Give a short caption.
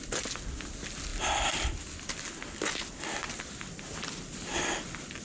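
Footsteps on a stone-paved walkway with a camera held in hand: irregular scuffs and clicks.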